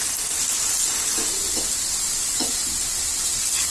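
Ghee sizzling steadily around banana-rava paniyaram balls frying in a paniyaram pan, a soft even hiss with a few faint light ticks.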